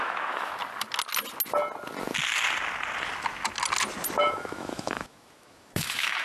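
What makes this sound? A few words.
rifle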